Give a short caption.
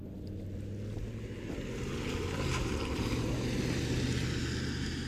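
Dirt bike engine running at a fairly steady pitch.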